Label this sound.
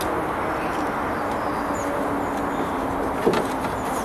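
screwdriver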